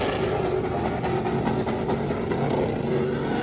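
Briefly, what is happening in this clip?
Pickup trucks doing burnouts: engines held at high revs with the tyres spinning, the pitch rising and falling again and again.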